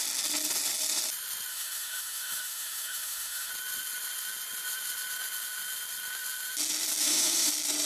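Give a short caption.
Flux-core MIG welding arc crackling and sizzling steadily as a bead is run along a steel strip.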